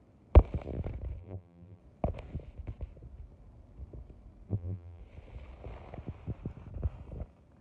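Handling noise on a phone's microphone: a loud thump about half a second in, then knocks and scraping rustle that stop about seven and a half seconds in.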